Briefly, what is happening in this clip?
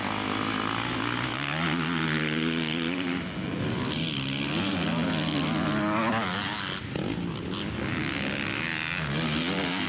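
Kawasaki motocross bike's four-stroke single-cylinder engine revving hard and falling back again and again as the rider accelerates, shifts and rolls off the throttle.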